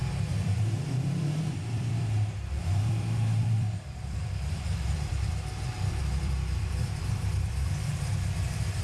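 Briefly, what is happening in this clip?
V8 engine of a Miata swap idling.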